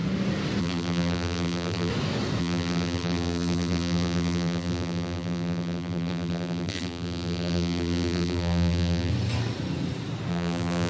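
Yamaha Jupiter Z single-cylinder four-stroke motorcycle engine running steadily at idle through a racing exhaust, growing a little louder twice in the last few seconds. A single sharp clack about six and a half seconds in.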